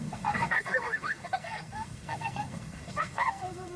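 A baby macaque calling in short, high-pitched cries that waver up and down, a quick run of them about half a second in and another burst near the end.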